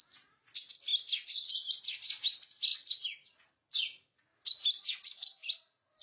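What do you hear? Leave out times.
Cucak ijo mini (a small green leafbird) singing its fighting call as a bird-lure recording.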